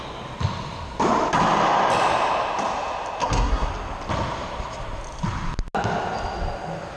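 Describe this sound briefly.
Racquetball being played: repeated sharp cracks of the hollow rubber ball off racquet strings, walls and the wooden floor at irregular spacing, each ringing in the enclosed court.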